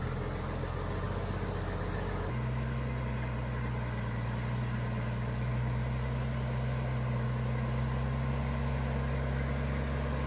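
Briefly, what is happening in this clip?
Truck engine running and labouring, its pitch shifting up and down.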